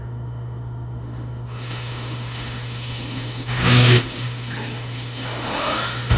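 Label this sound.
faucet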